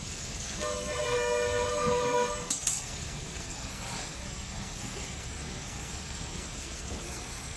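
A horn sounds one steady two-tone blast lasting about two seconds, followed by two sharp clicks, over a steady low rumble.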